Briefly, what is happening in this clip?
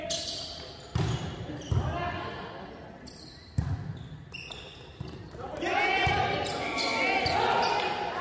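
Volleyball play in a large gym hall.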